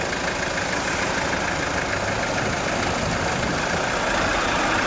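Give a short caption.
A vehicle engine running at idle, with indistinct voices under a loud, steady background of noise.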